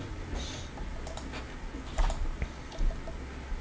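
A few faint, sharp clicks, some in quick pairs, over quiet room tone.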